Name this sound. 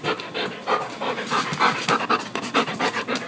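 dog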